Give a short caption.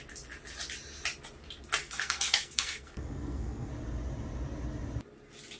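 Nature Valley Crunchy granola bar's foil wrapper crinkling in short, irregular crackles as it is slowly and carefully picked open.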